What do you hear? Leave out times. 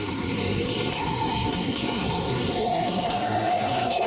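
LHB passenger coaches of an express train rolling past at close range: a steady rumble with wheels clattering over the rail joints. A thin, drawn-out tone comes and goes several times over the rumble.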